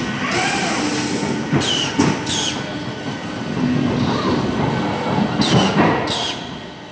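CPS CL86 case packer running, packing net bags of onions: a steady mechanical din from conveyors and pick-and-place motion, broken by about five short, sharp hisses.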